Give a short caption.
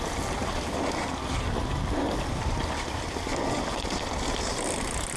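Mountain bike rolling over a grassy dirt trail: tyre rumble with scattered rattles and clicks from the bike.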